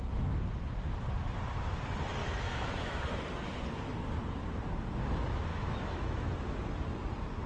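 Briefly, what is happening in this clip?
City street traffic noise.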